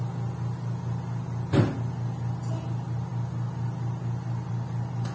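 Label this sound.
washing machine door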